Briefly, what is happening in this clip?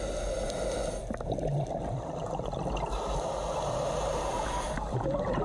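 Scuba diver's regulator breathing heard underwater: long spells of exhaled bubbles gurgling past the microphone.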